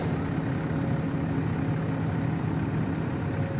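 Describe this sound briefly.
Backhoe loader's diesel engine running steadily.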